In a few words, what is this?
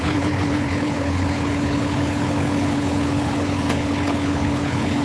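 engine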